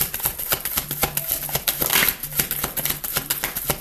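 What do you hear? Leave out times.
A tarot card deck being shuffled by hand: a rapid, uneven run of soft card clicks and slaps.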